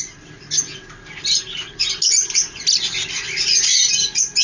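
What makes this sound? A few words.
lovebird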